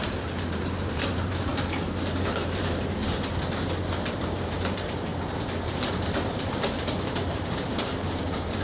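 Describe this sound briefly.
Clatter of many computer keyboards being typed on at once: dense, irregular, overlapping key clicks over a steady low hum.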